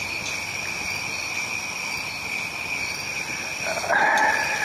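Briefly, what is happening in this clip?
A steady chorus of insects giving a continuous high-pitched trill.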